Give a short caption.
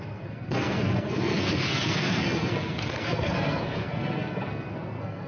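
Fireworks display going off: a continuous crackle and rumble of bursting shells.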